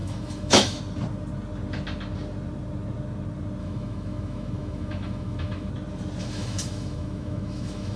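Steady low hum of a VIRM double-deck electric train, with a few steady tones in it. One sharp click or knock about half a second in stands out above it, with a few fainter clicks later.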